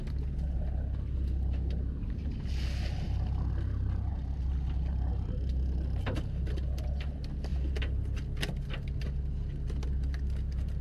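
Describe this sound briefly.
A fishing boat's engine running steadily with a deep drone.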